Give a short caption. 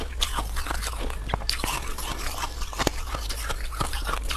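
Foam ice being chewed: a rapid, irregular run of crunching and crackling as a mouthful of frozen ice breaks up between the teeth, over a steady low hum.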